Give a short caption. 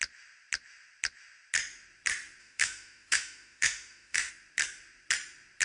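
Soundtrack of ticking, clock-like percussion.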